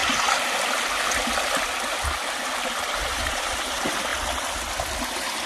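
Shallow creek water trickling over granite rocks into a rock pool, a steady even rush. The creek is running low.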